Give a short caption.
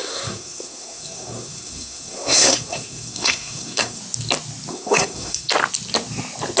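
Close-miked eating of spicy instant noodle soup: wet chewing and lip-smacking with many sharp mouth clicks.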